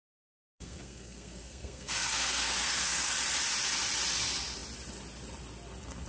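Hot water poured into a hot pan of rice sautéed in chicken fat: after a brief silence, a sudden loud sizzling hiss breaks out about two seconds in and dies down after a couple of seconds, leaving the quieter sound of the water still pouring.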